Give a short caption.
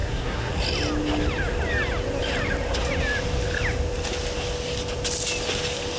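Small birds calling at a waterhole.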